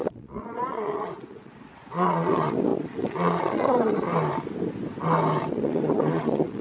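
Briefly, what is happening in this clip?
Male lion roaring.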